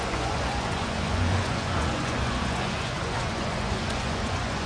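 Steady rush of shallow river water running, with splashing from feet wading through it.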